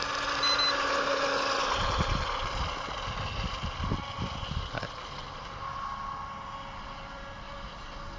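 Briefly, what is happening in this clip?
Brushless motor of a WLtoys WL915-A RC jet boat whining as it runs on the water, its pitch rising and falling with the throttle.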